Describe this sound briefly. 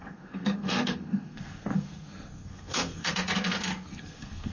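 A wooden hopper board being handled and fitted against the steel frame of an antique Turner hay press. Scattered clicks and knocks.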